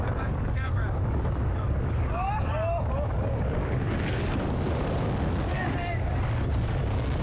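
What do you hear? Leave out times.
Wind buffeting a helmet-mounted camera's microphone during a tandem parachute descent: a loud, steady rush with heavy low rumble.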